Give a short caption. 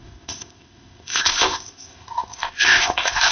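Pages of a picture book being turned and handled.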